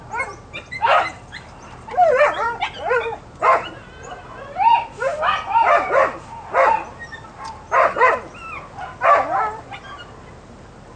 Valparaíso, Chili - Dog barking in the hills of Valparaiso (Chile)
In a street from the high part of Valparaiso, on top of the hill, a dog barking, some others answering far away. Light voices of neighbors and light wind.
Recorded by a MS Setup Schoeps CCM41+CCM8
In a Cinela Leonard Windscreen
Sound Devices 302 Mixer and Zoom H1 Recorder
Sound Reference: 151202ZOOM0008
GPS location isn't exact.